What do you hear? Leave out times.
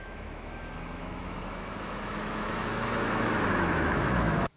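A car approaching.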